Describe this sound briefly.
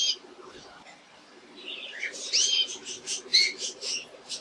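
Male domestic canary singing.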